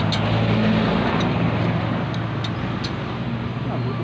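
A steady motor drone with a low hum, loudest in the first second and easing slightly after, with a few faint light clicks over it.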